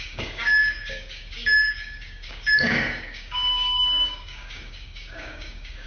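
Workout interval timer beeping: three short beeps a second apart, then one longer, lower beep that marks the end of the exercise interval. Soft thuds from the exerciser's feet on the floor come between the beeps.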